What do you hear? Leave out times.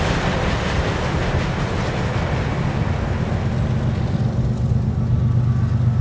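Freight train cars rolling past on the rails.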